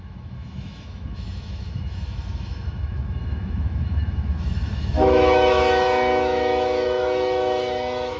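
Freight train approaching with a low rumble that grows louder. About five seconds in, the locomotive's air horn sounds one long, loud chord of several notes, which fades out just before the end.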